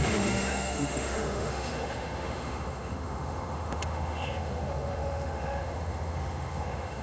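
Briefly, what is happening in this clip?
Radio-controlled model airplane making a low pass.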